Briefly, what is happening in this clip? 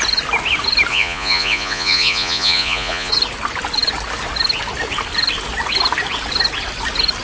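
Running water, like a stream.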